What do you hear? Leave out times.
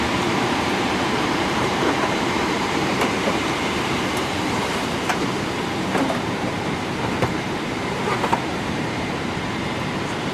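Steady rushing noise of the Boeing 777-300ER's cabin air conditioning.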